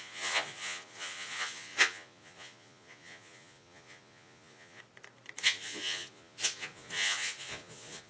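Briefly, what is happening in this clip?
Sheet of origami paper being handled and folded: crisp rustling and crinkling in irregular bursts, with short sharp snaps as creases are pressed and the paper slides over the table.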